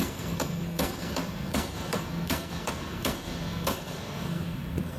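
Hammer tapping a tool against the metal lock ring of a fuel pump module on a plastic fuel tank, turning the ring. About ten sharp strikes, roughly two to three a second, stopping about four seconds in.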